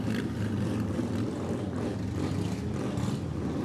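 Motorcycle and car engines idling together at close range, a steady, uneven low rumble.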